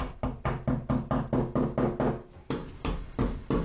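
Club hammer rapidly tapping plastic wall anchors into holes drilled in ceramic wall tile. Quick, light knocks come about six a second, with a short break a little past the middle.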